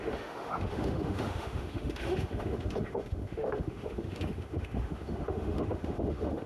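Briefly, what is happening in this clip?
Wind buffeting the phone's microphone over the sea's wash beside a small fishing boat.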